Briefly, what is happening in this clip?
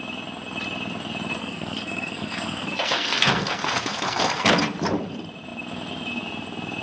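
SANY excavator's diesel engine running steadily under load as it digs and loads stone, with a steady high-pitched whine throughout.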